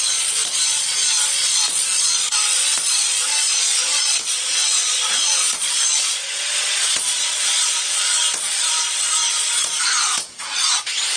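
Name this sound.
hammer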